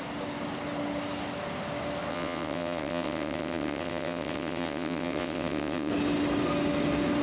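VR Sr1 electric locomotive arriving at low speed at the head of an InterCity train, its electrical hum steady in pitch and growing louder as it draws near and passes.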